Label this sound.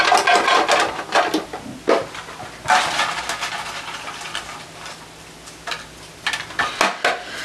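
paper slips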